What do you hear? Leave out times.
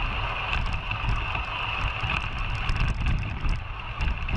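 Battery-electric RC 4x4 truck driving through deep snow, heard from a camera mounted on the truck: a steady high motor and gear whine over heavy rumble and rattling from the chassis.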